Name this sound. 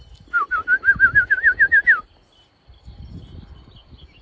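whistle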